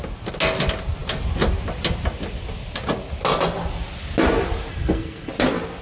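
Coleman two-burner propane camp stove being folded shut: its metal windscreen panels and lid clank closed, four sharp clacks with lighter taps between them.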